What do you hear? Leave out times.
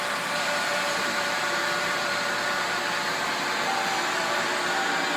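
Seoul Metro Line 1 retrofitted resistor-controlled electric train standing at the platform, its onboard machinery and rooftop air-conditioning fans giving a steady whir with several held tones.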